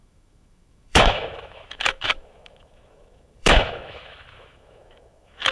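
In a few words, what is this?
shotgun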